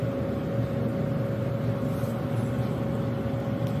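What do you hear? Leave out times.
A steady machine drone with a constant hum, unchanging in pitch and level.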